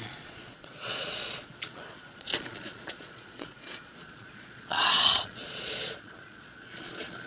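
Close-miked eating of pani puri: chewing with a few short sharp crunches and several louder hissy mouth-and-breath noises, the loudest about five seconds in.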